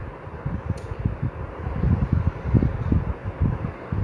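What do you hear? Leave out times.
Air buffeting the microphone in an irregular low rumble over a steady hiss.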